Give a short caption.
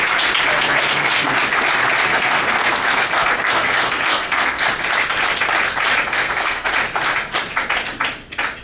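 Audience applauding.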